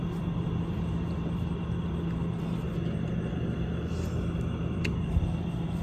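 A steady low mechanical hum with a rumble under it, with a small click and a soft thump about five and a half seconds in.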